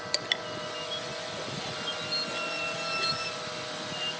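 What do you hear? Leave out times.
Steady whine of a woodworking power tool running in the workshop.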